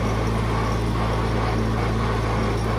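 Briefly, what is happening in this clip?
1960 International Harvester Cub Lo Boy's small four-cylinder flathead engine running steadily as the tractor is driven, mower not engaged. It is being run to warm up and let the carburetor clean up.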